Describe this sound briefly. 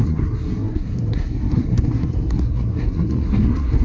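Wind rushing over the microphone of a camera on a cyclocross bike being raced, a steady low rumble with faint scattered clicks and rattles from the bike on rough ground.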